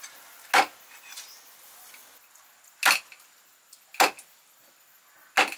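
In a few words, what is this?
cleaver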